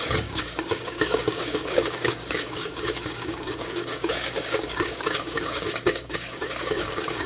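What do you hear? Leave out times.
Whisk beating a tomato-paste and olive-oil sauce in a plastic mixing bowl: rapid, steady clicking and scraping.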